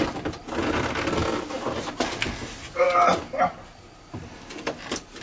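Low shuffling and scraping of a man climbing down out of a Steyr-Puch Pinzgauer's high cab through the open door, with a short burst of voice about two and a half seconds in.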